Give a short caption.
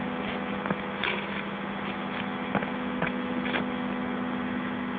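Steady electrical mains hum.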